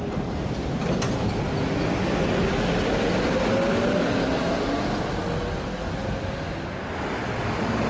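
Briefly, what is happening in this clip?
Tram running on street track.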